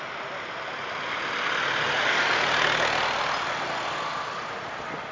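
City street traffic, with a passing motor vehicle's noise swelling to a peak about two and a half seconds in and then fading.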